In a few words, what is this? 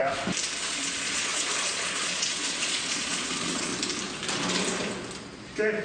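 molten lead pour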